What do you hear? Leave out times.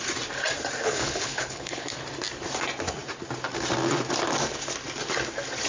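Cardboard packaging being opened and handled: flaps rustling and scraping and inner cardboard boxes shifting, with scattered irregular taps and clicks.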